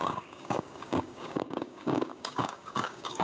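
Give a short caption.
A person chewing hard ice.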